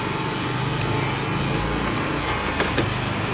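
Electric dog-grooming clippers buzzing steadily as they shave a dog's coat, two clippers running at once.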